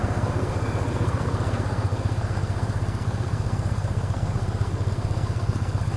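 Motorcycle engine idling at a standstill: a faint, low, steady hum. A louder rush of noise comes in near the end.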